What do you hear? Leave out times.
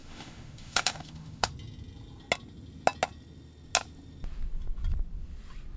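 Popcorn kernels popping in hot bacon grease: a fast run of sharp pops that thins out to scattered single pops.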